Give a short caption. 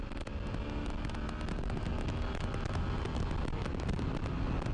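Wind rushing and crackling over the camera microphone of a motorcycle riding at speed. Underneath, the Yamaha FZ V3's engine runs as a faint steady hum that drifts in pitch.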